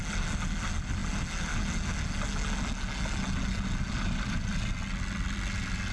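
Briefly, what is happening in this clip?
Modified pulling garden tractor's engine running hard at full throttle under heavy load, steady and loud, through a full pull.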